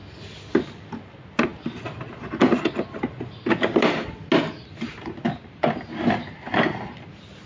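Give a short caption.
Plastic parts of an Akira canister vacuum cleaner being handled and fitted back together: a filter cover pressed on and the hose pushed into its inlet. It makes an irregular string of clicks and knocks.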